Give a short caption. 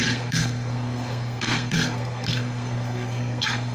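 A metal spoon clinks and scrapes against a ceramic plate in irregular clusters as it tosses instant spaghetti through its sauce.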